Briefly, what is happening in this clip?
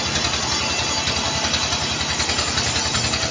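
Vertical band sawmill running steadily, its drive throbbing low while the blade cuts through a log with a high hiss.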